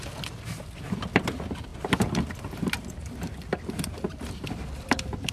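Irregular sharp metallic clicks and clinks of a socket, extension and bolts being handled while the steering column bolts are started by hand.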